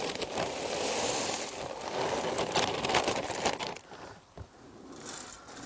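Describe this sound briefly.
Cherry wood pellets pouring from a plastic bag into a pellet grill's hopper.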